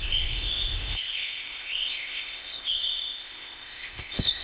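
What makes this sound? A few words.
songbird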